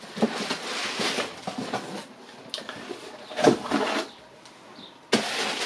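Parcel packaging rustling and crinkling as it is unpacked by hand, in bursts with a few knocks; the loudest burst comes about three and a half seconds in, and another starts abruptly near the end.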